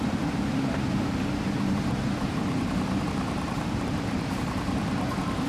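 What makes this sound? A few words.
machine hum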